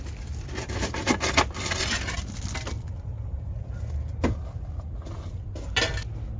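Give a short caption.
Hard plastic and fibreglass parts of a water softener knocking and clattering as they are handled.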